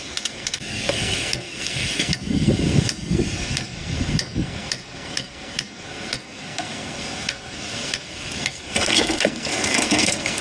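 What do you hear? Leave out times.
Hammer and chisel chipping hard rusty concretion off an old cannon.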